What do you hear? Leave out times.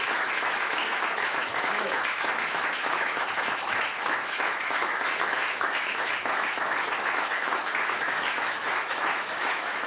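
Theatre audience applauding at the close of a stage performance.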